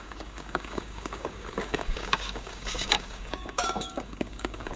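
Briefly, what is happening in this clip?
Metal camping cups and utensils clinking and knocking as they are picked up, nested together and set down on a wooden board.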